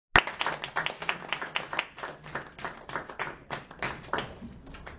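A small audience clapping: distinct claps starting all at once, then thinning out and dying away near the end.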